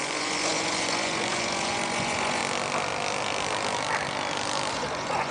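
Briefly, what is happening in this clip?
Saito 72 four-stroke glow engine of an RC model airplane droning steadily as it flies overhead, its higher whine slowly rising in pitch.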